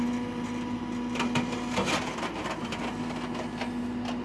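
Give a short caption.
Cat 428F backhoe loader's diesel engine running steadily.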